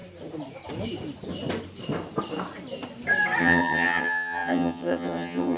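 A rooster crowing once, about three seconds in: a single long, held call lasting about a second and a half.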